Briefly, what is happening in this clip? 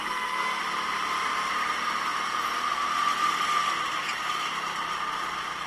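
Go-kart engine running continuously, its note rising and falling as the kart speeds up and slows.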